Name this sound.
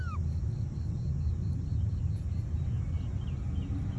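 animal call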